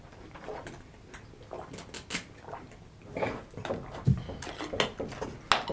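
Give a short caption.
Thin plastic water bottle crackling and clicking in the hand as a man drinks from it.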